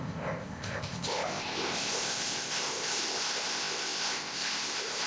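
Gravel sliding and pouring out of the raised bed of a tipping dump truck: a steady rushing hiss that sets in about two seconds in. Dogs bark briefly at the start.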